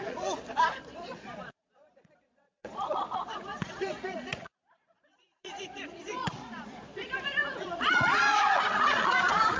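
Several young people chattering, calling out and laughing, cut off twice by short spells of dead silence about two and five seconds in; the voices grow louder near the end.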